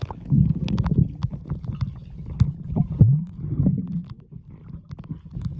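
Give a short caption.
Muffled underwater rumbling and gurgling from a camera held submerged in a swimming pool, with irregular surges of low sound and the high end dulled.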